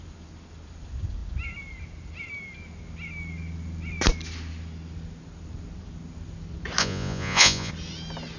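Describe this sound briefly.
FX Dreamline .22 regulated PCP air rifle shots heard from the target end, 50 yards downrange.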